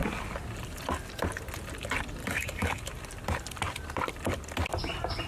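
Metal spoon stirring a runny raw egg, fish roe and ground pork mixture in a bowl, clinking against the bowl in irregular sharp clicks, two or three a second.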